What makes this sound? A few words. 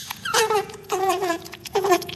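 otter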